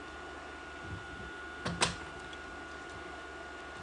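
Handling noise from a circuit board and soldering iron: a single sharp click about two seconds in, over a steady electrical hum.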